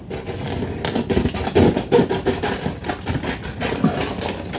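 Scissors cutting through a crumpled sheet of aluminium foil, the foil crinkling and crackling with a rapid, irregular run of short snips and crackles.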